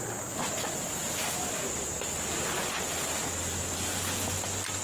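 A steady high-pitched insect drone fills the background, with a few sharp snaps and rustles of footsteps and twigs breaking in the undergrowth.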